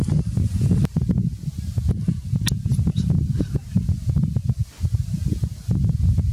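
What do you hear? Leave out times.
Wind buffeting the microphone outdoors: a loud, gusting low rumble that rises and falls irregularly. A few sharp clicks and knocks come through it.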